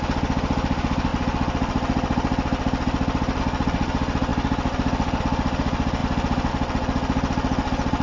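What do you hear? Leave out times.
Frontier OS27 portable bandsaw mill's small gasoline engine running steadily.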